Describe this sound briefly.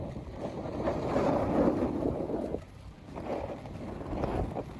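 Snowboard sliding over packed snow.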